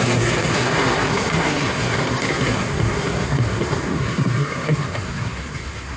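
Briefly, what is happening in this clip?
An American Flyer S-gauge toy train running on metal track.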